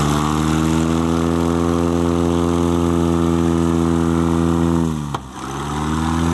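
Aviat Husky light aircraft's piston engine and propeller running at high power with a steady drone. The pitch sags and drops off sharply about five seconds in, then picks up again and eases off near the end.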